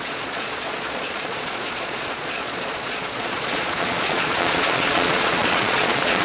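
Power looms running in a weaving workshop: a dense, steady mechanical clatter that grows louder about three and a half seconds in.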